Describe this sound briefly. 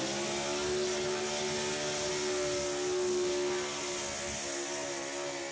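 A modified two-wheel-drive Chevy pickup's engine running hard at high revs while it pulls a weight-transfer sled.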